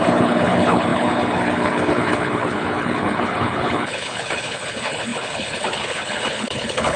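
Aquarium pump humming steadily with a low, even drone that cuts off about three and a half seconds in. After that only a faint hiss with light scattered ticks remains.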